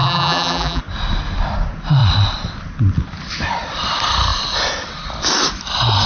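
A person's heavy breathing: several breathy exhales a second or two apart, some with a short low grunt or hum.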